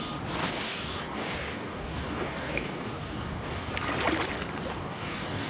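Shallow river water flowing and rippling steadily, with a brief louder sound about four seconds in.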